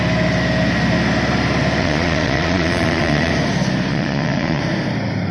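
Tractor engine running steadily while it positions a trolley heavily loaded with sand, easing off slightly about two-thirds of the way through.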